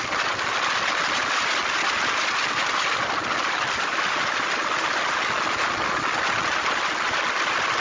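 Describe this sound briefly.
Heavy, steady wind rush buffeting the microphone of a camera on a sport motorcycle at full speed (about 130–140 km/h), burying the engine.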